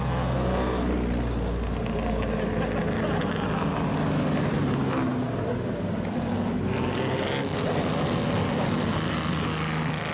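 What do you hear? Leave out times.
Lowered Japanese custom cars driving slowly past one after another, their engines and loud exhausts running with several revs that rise and fall.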